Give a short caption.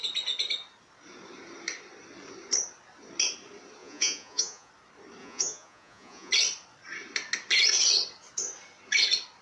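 Budgerigar chattering: quick high chirps and short calls, with several longer runs of rapid warbling.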